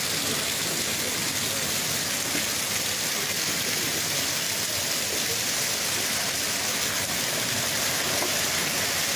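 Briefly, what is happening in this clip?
Heavy hailstorm: hail and rain pelting down steadily as a dense, even hiss.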